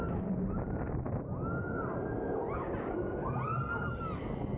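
Roller coaster train running at speed, with a loud rush of wind on the microphone and track rumble. Over it riders let out three high screams, each rising and falling: near the start, about one and a half seconds in, and about three and a half seconds in.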